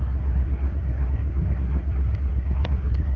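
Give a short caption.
An engine idling.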